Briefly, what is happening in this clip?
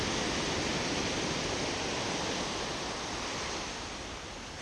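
Ocean surf breaking and washing up the sand.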